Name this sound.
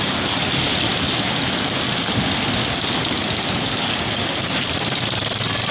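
footsteps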